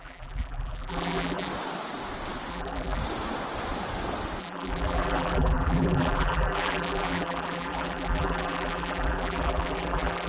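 Wind buffeting the microphone over the rush of surf on a coral-sand beach. The sound steadies in after a second or so and swells about five and a half seconds in.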